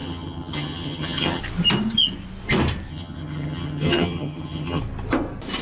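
Several sharp knocks and clunks as a 100-pound steel propane cylinder and its ratchet strap are handled in a pickup truck bed, over a steady low rumble.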